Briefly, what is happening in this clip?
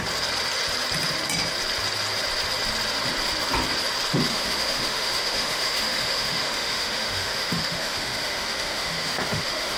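Green beans, onion and oyster mushrooms sizzling steadily in a stainless steel frying pan, the hiss slowly fading.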